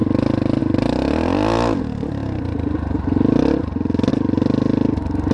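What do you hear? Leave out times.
2005 Yamaha TT-R230's single-cylinder four-stroke engine running under way through an exhaust with its baffle removed, its revs rising and falling again and again as the rider works the throttle, with a few short bursts of noise over it.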